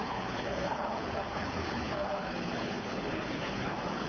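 Steady vehicle engine noise with indistinct voices of people talking.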